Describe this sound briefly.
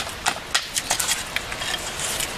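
A broad cleaver-like blade chopping and shaving a stick of wood into a spoon blank on a chopping stump. First comes a quick run of light cutting clicks.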